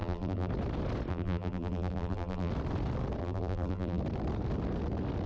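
Steady wind rush over a motorcycle-mounted microphone, mostly a low rumble, with the motorcycle's engine and tyres running underneath as it rides along at speed.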